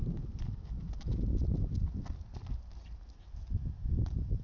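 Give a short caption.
A football being kicked and bouncing on asphalt: irregular sharp knocks, over a low rumble.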